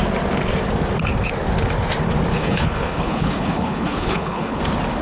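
Bicycle tyres rolling over the steel-mesh deck of a footbridge: a steady low rumble and rattle, with a few sharp clanks about a half, two and a half and four seconds in.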